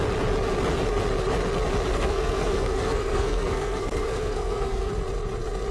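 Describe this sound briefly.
Falcon 9 first stage's nine Merlin 1D rocket engines firing at full thrust just after liftoff: a loud, steady rumble.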